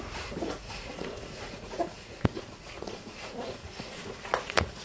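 Young puppies faintly stirring and whimpering. Two sharp clicks sound, the louder about halfway through and another near the end.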